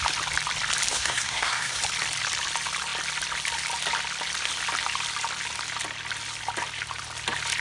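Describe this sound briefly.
Hot oil sizzling and crackling around a whole chicken deep-frying in a wok, with hot oil ladled and poured over the bird.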